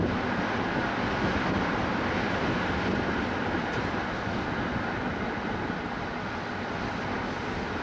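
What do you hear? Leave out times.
A car driving along a road: steady tyre and road noise with the engine's hum.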